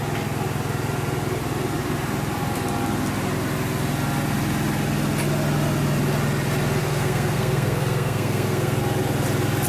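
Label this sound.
engine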